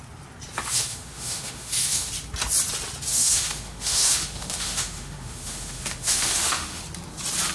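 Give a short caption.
Broom bristles sweeping dry leaves across a concrete porch.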